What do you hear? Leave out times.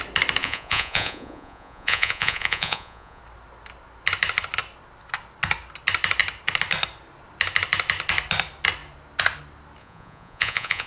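Keys of a small mechanical numeric keypad being pressed.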